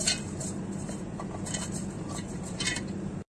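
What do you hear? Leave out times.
Roasted almonds, cashews and other nuts tipped into a stainless steel mixer-grinder jar, rattling and clinking against the metal with a short ringing tone after each hit, over a steady low hum.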